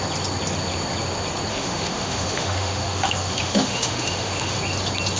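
Hot tub water trickling and dripping, with a few faint short bird chirps about three seconds in.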